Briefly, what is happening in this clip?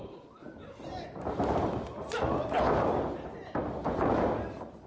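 A series of heavy thuds and slams on a wrestling ring, bodies and strikes hitting the canvas, each ringing out briefly in the hall, with shouted voices between them.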